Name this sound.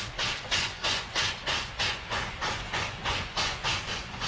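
steam locomotive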